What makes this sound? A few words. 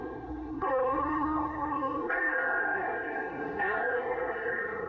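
bell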